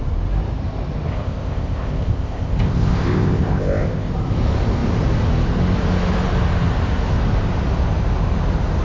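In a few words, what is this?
street ambience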